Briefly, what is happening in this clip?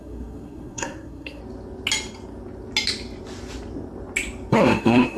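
A man tasting a spoonful of soup: a scatter of lip smacks and mouth clicks while he chews.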